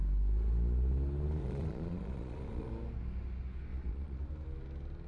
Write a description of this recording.
In the parking lot, In front of the convenience store, The weather is very hot